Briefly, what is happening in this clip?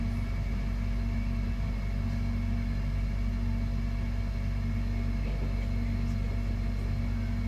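Cabin running noise of an electric airport train in motion: a steady low rumble with several constant hums.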